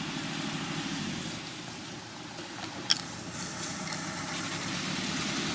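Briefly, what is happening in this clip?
A motor vehicle's engine running steadily, a low hum.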